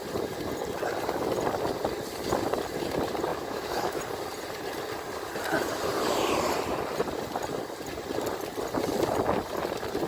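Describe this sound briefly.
Wind rushing over the microphone and road noise from an e-bike riding along a street.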